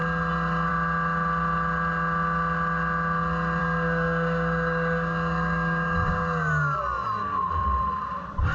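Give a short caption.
CNC vertical machining center side-milling a 6061 aluminum block with a new three-flute carbide end mill, half an inch deep and 0.02 inch wide at 1280 sfm. It makes a steady high-pitched cutting whine over a lower hum.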